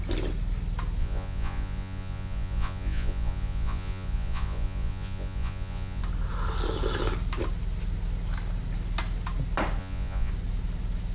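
Small teacup being sipped from and handled: a soft breathy sip sound about six and a half seconds in and a sharp light click of the cup about nine and a half seconds in, with faint scattered clicks over a steady low hum.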